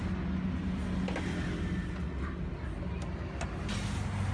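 A steady low mechanical hum, with a sharp metallic click about a second in and another past the middle as the motorcycle engine's side cover is handled and fitted.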